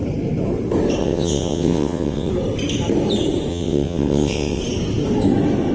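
Tennis ball struck by rackets and bouncing on the court during a rally, short sharp hits every second or so over a steady low rumble.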